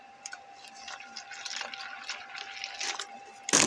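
Water poured from a plastic bottle into an MRE beverage powder pouch: a faint trickle that grows as the pouch fills. Near the end comes a brief, louder crinkle of plastic as the pouch is handled.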